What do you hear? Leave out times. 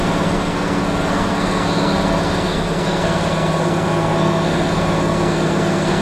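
Keihan 1000 series electric train's underfloor air compressor running with a steady low hum while the train stands still.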